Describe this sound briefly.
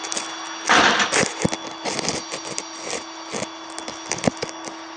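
Irregular metal clanks, knocks and rattles as chains and hooks are handled on a flatbed tow truck, over a steady mechanical hum.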